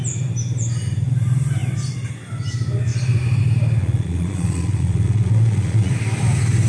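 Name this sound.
engine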